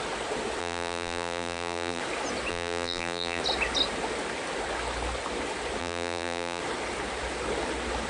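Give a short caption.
Shallow mountain river running steadily over a stony bed, a continuous rush of water. Small birds chirp now and then above it, with a quick run of chirps late on.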